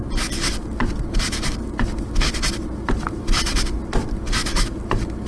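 Crumpled paper towel dabbed onto an ink pad and pressed onto a cardstock card, a papery rustle and scuffing, with a sharp tap about once a second.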